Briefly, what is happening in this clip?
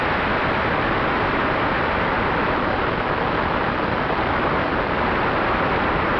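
Radio-controlled Cessna 188 model airplane in flight, heard from its onboard camera: a loud, steady rush of air and motor noise, with a faint hum that rises a few times and fades again.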